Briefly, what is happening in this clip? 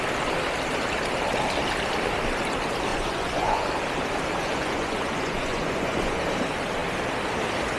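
Shallow, rocky stream rushing and rippling over stones: a steady wash of running water.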